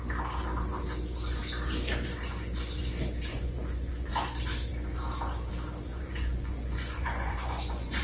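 Hands being washed under the foot-pumped faucet of a portable sink: water splashing faintly and unevenly into the plastic basin as the hands scrub.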